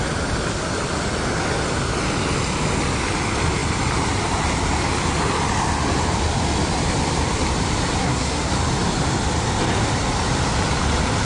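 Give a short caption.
Steady city street noise: a continuous rumble of road traffic, growing slightly louder over the stretch.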